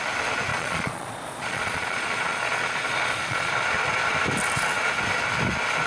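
Distant diesel locomotive horn on an approaching CSX coal train: a blast that ends about half a second in, then after a short pause a second long blast lasting about five seconds that cuts off suddenly.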